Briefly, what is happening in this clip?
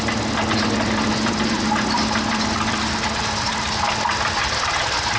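15-inch gauge steam locomotive approaching along the line.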